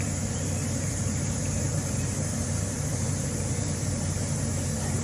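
Steady low mechanical hum over a faint background hiss, unchanging throughout.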